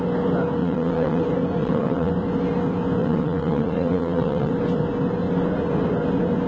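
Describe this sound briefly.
Interior of a Tren Ligero light-rail car running: steady rumble of the car on the track with a constant hum held throughout.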